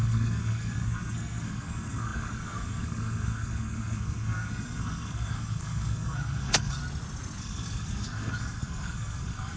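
Geese honking faintly now and then over a steady low rumble, and a golf club striking the ball once, a single sharp click about six and a half seconds in.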